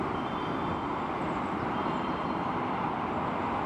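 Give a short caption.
Electric train running through a double-track rail tunnel towards the station, a steady rumble from inside the tunnel that builds slowly.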